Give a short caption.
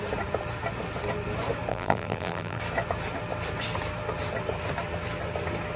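MIG welding wire being wound back by hand onto its spool in a MIG welder's wire-feed compartment. The wire slides back through the feeder and the torch cable with a run of light, irregular ticks and clicks over a steady low hum.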